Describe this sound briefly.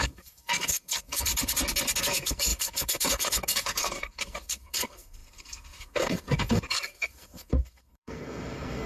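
Metal clicking, scraping and rasping as a car engine block is unbolted and handled on an engine stand's mounting plate.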